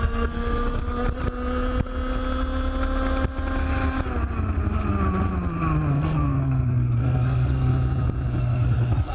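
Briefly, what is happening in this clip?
125cc two-stroke TaG kart engine, heard onboard at racing speed.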